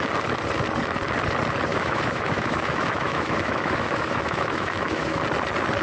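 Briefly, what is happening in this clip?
A 75-horsepower speedboat's outboard motor running steadily at cruising speed, with water rushing past the hull and wind on the microphone.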